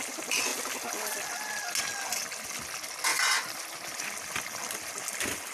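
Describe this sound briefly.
Chicken pieces in masala gravy sizzling and simmering in a steel kadai, a steady hiss, while a metal spatula stirs and scrapes against the pan with scattered clinks.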